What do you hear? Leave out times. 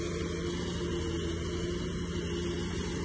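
Bulldozer's diesel engine running steadily at an even pitch.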